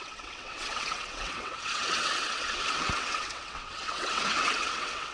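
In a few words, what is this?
water waves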